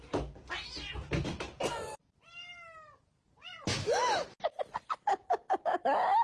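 Domestic cats meowing: a few short calls, then a loud meow about three and a half seconds in, followed by a quick run of short repeated cries.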